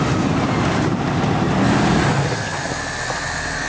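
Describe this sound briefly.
Electric winch on the front bumper of a Jeep Wrangler running under load, its motor giving a whine whose pitch wavers up and down as it pulls on the cable.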